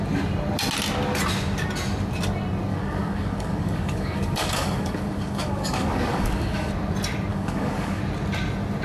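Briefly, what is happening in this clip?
Clicks and knocks of metal and plastic parts of a laser printer being handled and taken apart.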